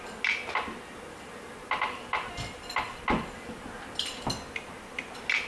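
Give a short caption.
Irregular sharp metallic clinks, a dozen or more, each with a brief ring, as a tomahawk is spun and caught in the hands.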